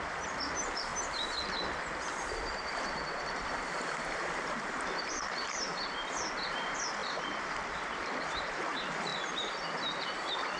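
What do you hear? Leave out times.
Shallow river running over stones, a steady rushing babble, with birds chirping now and then.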